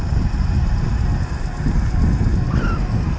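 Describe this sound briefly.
Wind buffeting the camera microphone and the rumble and rattle of a Norco Aurum downhill mountain bike rolling fast over a rough trail, a loud, continuous, uneven low rumble.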